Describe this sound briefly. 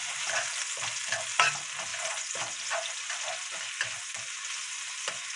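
Sliced green onions sizzling in hot oil in a nonstick wok, stirred with a plastic slotted spoon that scrapes and taps against the pan.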